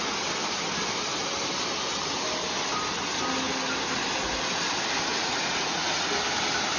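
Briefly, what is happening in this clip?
Small waterfall pouring down a rock face into a shallow pool: a steady, even rush of falling water.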